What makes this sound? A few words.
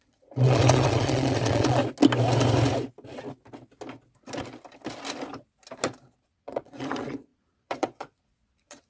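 sewing machine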